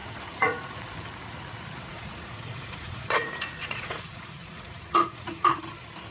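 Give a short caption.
Pork and greens sizzling in a wok while a metal spatula scrapes and clanks against the pan at irregular intervals.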